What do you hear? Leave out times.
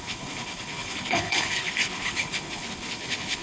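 Ground garam masala being sifted through a fine plastic sieve shaken over a plate.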